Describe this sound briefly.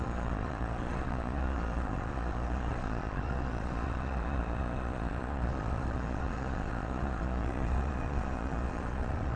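Steady road and engine noise of a car cruising at motorway speed, heard from inside the cabin: an even rumble from tyres and engine with a low hum that swells and fades.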